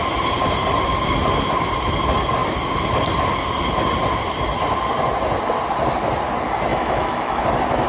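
Shinkansen bullet train passing at speed on the adjacent track: a steady rushing rumble of the train going by, with a faint steady high tone over it.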